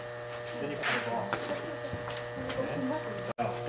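A steady electrical buzz at several pitches under faint voices, with a brief hiss about a second in and a momentary dropout near the end.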